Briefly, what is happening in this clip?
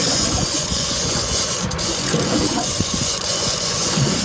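Fishing reel's drag or clicker ratcheting steadily as line is worked, under a constant hiss of wind and water.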